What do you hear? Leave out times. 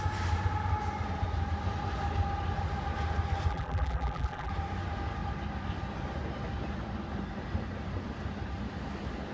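Canadian Pacific freight train passing close by.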